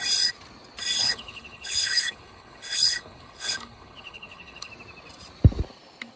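Five short rasping strokes, roughly a second apart, as thin bamboo strips are drawn and rubbed through a bamboo weave, then a single dull low thump near the end.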